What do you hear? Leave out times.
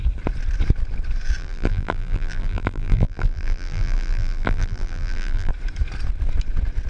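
Mountain bike ridden fast over a dirt forest trail, heard from a camera on the bike or rider: wind buffeting the microphone with a constant low rumble, and frequent sharp knocks and rattles as the bike bounces over roots and bumps.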